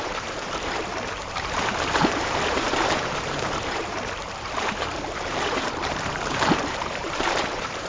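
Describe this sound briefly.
Open sea water lapping and sloshing in small waves, with frequent irregular splashes.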